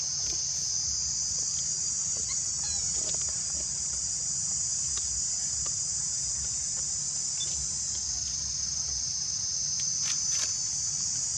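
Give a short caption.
Steady, shrill insect chorus, a continuous high buzzing, over a low background rumble.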